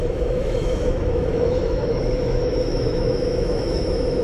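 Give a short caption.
Seoul Metro Line 2 subway train running, heard from inside the car: a steady loud rumble of wheels on rail with a constant hum.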